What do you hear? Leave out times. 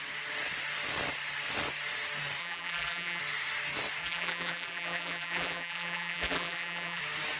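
A 4.5-inch angle grinder with a 40-grit flap disc starting up.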